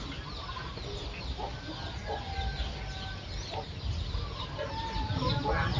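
Chickens clucking, with many small birds chirping in quick high chirps; the calls grow a little louder near the end.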